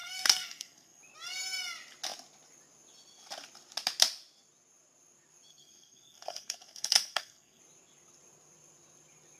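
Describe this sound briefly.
A turtle's shell cracking in an alligator's jaws as it bites down again and again.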